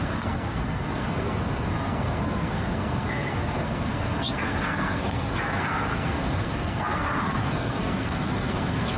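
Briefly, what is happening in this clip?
Outdoor ambience: a steady low rumble of distant traffic.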